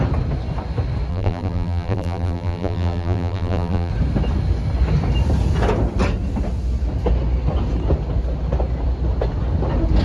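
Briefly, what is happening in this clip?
Train rolling along the track.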